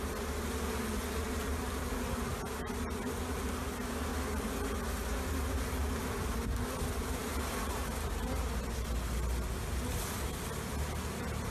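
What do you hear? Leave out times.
A large colony of honey bees buzzing in a dense, steady hum while their nest is opened and the bees are scooped off the comb, with a few brief clicks from handling.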